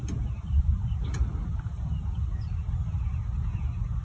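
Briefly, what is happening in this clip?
Wind rumbling on the microphone outdoors.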